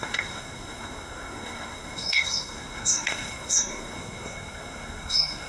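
A kitchen knife clicks sharply against a plate a few times as it cuts through hard-boiled eggs. Short high bird chirps come in between the clicks.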